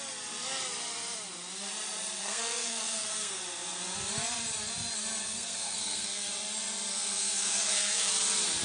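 SJRC F11 quadcopter's motors and propellers buzzing, the pitch wavering up and down as it flies back and descends to land. It grows louder toward the end as it comes closer.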